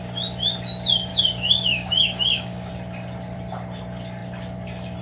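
A bird singing a quick run of about ten short, high chirps, each falling in pitch, over a steady low hum.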